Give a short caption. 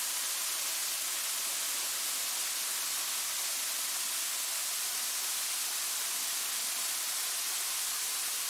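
Waterfall pouring into a rock pool.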